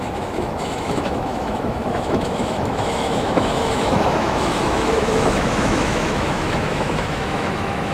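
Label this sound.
train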